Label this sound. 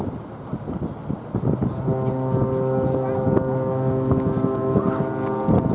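ship horn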